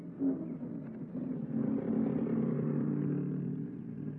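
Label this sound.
motorcycle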